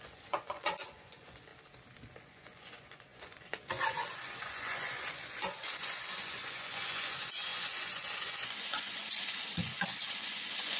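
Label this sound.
frying egg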